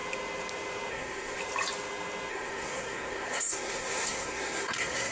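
Electrophoresis buffer trickling faintly from a plastic measuring cylinder into a gel tank, with a few small faint sounds along the way and one sharp knock near the end.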